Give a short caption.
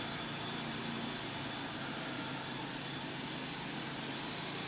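Wood-Mizer LT35HD portable band sawmill running steadily under its engine while the band blade saws through a walnut slab.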